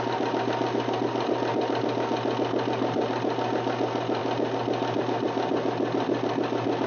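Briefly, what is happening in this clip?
Kenmore 158.1914 sewing machine running steadily at speed with a rapid, even needle stroke, sewing a zigzag satin stitch in free-motion embroidery. It sounds as it should, freshly rethreaded and with a new needle.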